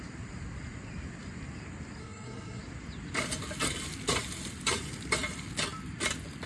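Steel shovel scraping and crunching through burnt-down charcoal in a brick fire pit, spreading the hot coals: a run of about eight sharp strokes, roughly two a second, starting a little under halfway through. Before that, only a steady low background rumble.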